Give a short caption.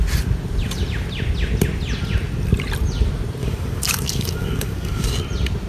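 Mutton and water cooking in the pot: faint dripping and bubbling, a run of short, quick high blips with a few sharp clicks.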